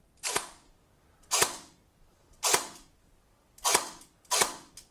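Bare AK-type V3 airsoft gearbox, in its stock form without the ASCU, dry-firing single shots on a 7.4 V LiPo. It makes a series of short sharp bursts, mostly about a second apart, one for each trigger pull as the motor cycles the piston.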